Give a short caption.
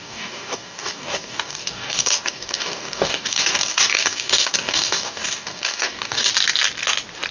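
Foam packing sleeve crinkling and clear sticky tape tearing off it as it is pulled open by hand.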